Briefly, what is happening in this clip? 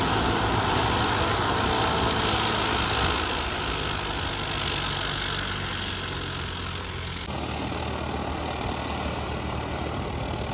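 Light single-engine propeller airplane's piston engine running steadily.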